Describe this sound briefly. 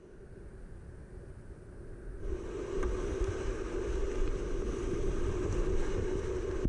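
Whitewater rapids rushing around a kayak as it runs down the creek.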